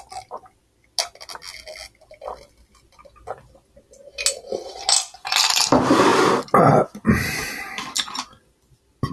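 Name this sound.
burp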